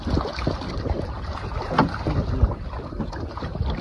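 Live carp flapping and splashing as they slide in a mass from a mesh net into pond water: a dense, irregular run of wet slaps and splashes.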